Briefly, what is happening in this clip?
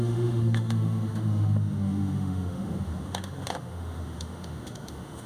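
Plastic buttons on a Pioneer DEH-1280MP car stereo's front panel clicking as they are pressed, a dozen or so scattered presses.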